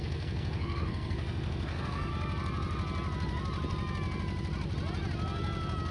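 A boat engine running steadily with a fast low throb, with people's drawn-out calls and voices over it.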